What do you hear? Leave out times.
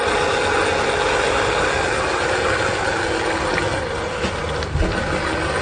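RC model paddle steamer under way: its small motor running with a steady whine while the paddle wheels churn the water.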